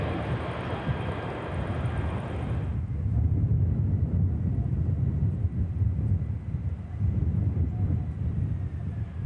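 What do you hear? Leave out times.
Jet airliner noise around an airport apron and runway: steady engine noise with a high whine while the aircraft stands at the gate.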